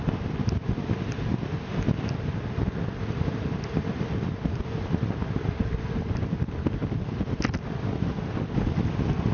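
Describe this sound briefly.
Steady, loud wind noise buffeting the camera microphone on a road bike ridden at around 30 km/h.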